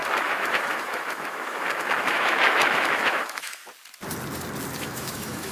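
Mountain bike riding a dirt forest trail: a rushing hiss of tyres rolling over dirt and leaves, with wind on the microphone, that swells and fades. It changes abruptly about four seconds in to a steadier rustle with many scattered clicks and rattles from the bike.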